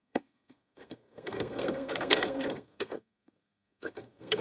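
Electric sewing machine stitching through cotton patchwork pieces in two short runs, with a pause of under a second between them, and a single click before the first run.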